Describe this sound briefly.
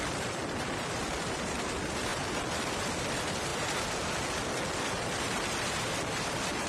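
Heavy wind buffeting the microphone of a moving vehicle, a steady rushing noise.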